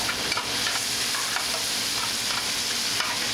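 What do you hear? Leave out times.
Frying pan sizzling on a gas burner as a metal spoon stirs the pancetta, anchovies and olives, with short clicks and scrapes of the spoon against the pan.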